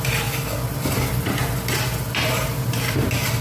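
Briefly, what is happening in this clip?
Metal spoon stirring and scraping a thick cornstarch gravy in a non-stick frying pan, with irregular clinks of the spoon against the pan.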